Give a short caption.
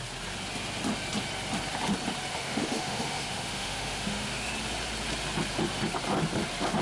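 Lifted first-generation Toyota 4Runner's engine running under load as it crawls up a rock ledge.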